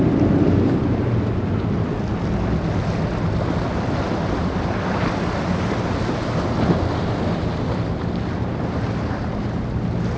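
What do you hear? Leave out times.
Wind on the microphone over waves washing on rocks, with the steady low drone of boat engines running.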